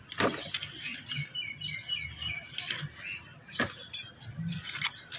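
Small hand tool digging and scraping into the dry potting soil of a terracotta pot, loosening it around a hibiscus's roots, in irregular sharp scrapes and clicks. The loudest scrape comes about half a second in.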